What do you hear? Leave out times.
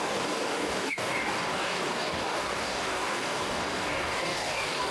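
A steady, even rushing noise.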